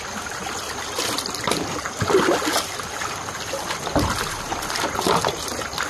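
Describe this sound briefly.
Water trickling steadily.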